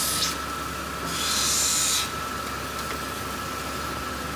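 An ametrine gemstone being ground against a lapidary faceting wheel: two hissing, scraping passes, the second ending under two and a half seconds in, over a steady thin tone.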